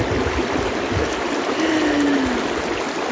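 Water flowing steadily along a small canal, an even, unbroken sound of running water.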